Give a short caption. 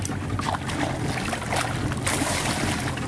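Steady hum of a boat motor under wind on the microphone, with a hooked trevally thrashing and splashing at the surface alongside the boat.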